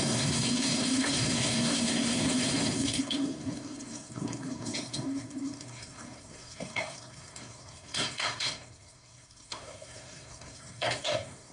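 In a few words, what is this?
water tap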